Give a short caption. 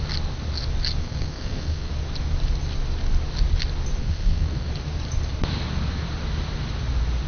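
Outdoor trail-camera ambience: a steady low hum under a continuous high insect drone.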